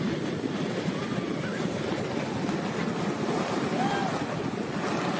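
Heavy storm surf crashing and churning against a pier, with strong wind buffeting the microphone; a steady rush of noise.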